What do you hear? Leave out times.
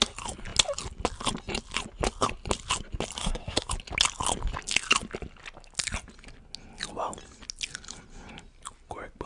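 Close-miked chewing and loud wet mouth smacking on a soft, sugar-dusted fried quark ball, with bites and lip smacks coming in quick, irregular succession.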